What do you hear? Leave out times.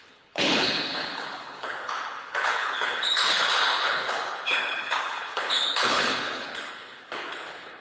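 Table tennis ball clicking off paddles and table in two fast rallies.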